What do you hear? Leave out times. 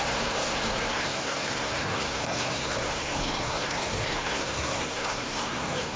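Sliced onions and bell peppers sizzling in a large aluminium pot, with a spatula scraping and tapping against the pot as they are stirred.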